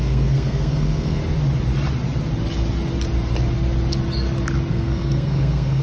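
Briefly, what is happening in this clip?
Steady low mechanical hum of a motor or engine running.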